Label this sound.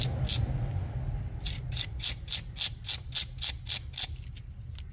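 wire brush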